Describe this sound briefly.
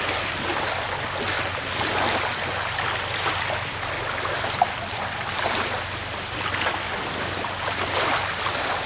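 Running water of a stream, a steady rush with irregular brighter swishes over it.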